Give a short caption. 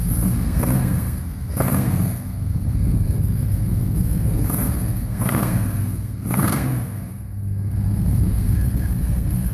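1963 Chevy Impala V8 running through new headers and MagnaFlow mufflers.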